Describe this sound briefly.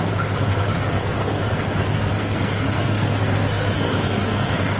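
WD102 Pro rice combine harvester's engine and threshing machinery running steadily as it cuts through standing rice: a constant low drone with a thin high whine above it.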